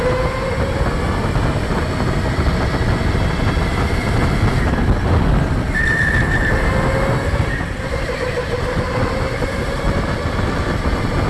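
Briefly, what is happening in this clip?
Electric go-kart's motor whining, rising and falling in pitch several times as the kart speeds up and slows through the corners, over a loud steady rumble.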